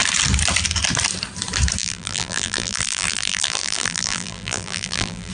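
A Pokémon trading card booster pack's foil wrapper being torn open and crinkled in the hands: dense crackling for about four seconds, then only a few faint ticks.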